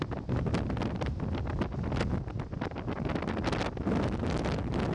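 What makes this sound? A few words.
wind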